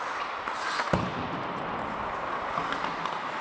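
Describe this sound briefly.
Ice hockey play: skate blades scraping the ice.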